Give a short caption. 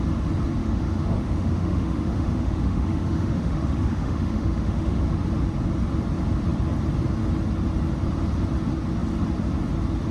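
Metrolink commuter train (EMD F59PH-hauled) running along the track: a steady, loud rumble of wheels on rails and running gear.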